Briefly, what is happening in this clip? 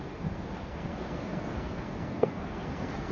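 Wind buffeting the microphone over choppy river water, with waves lapping and a few brief clicks.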